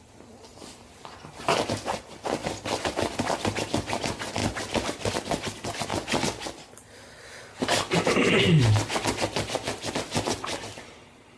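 A Maltese dog moving on a bed duvet, making two runs of fast, even rustling and scratching strokes. About eight seconds in it gives a short whine that falls in pitch as it yawns.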